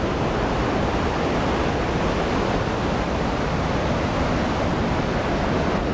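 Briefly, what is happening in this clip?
Steady, loud rush of a rocky mountain stream in white-water flow.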